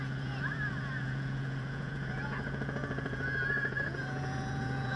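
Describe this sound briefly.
Robinson R44 helicopter heard from inside its cabin: the steady low drone of its piston engine and rotors, holding an even pitch throughout.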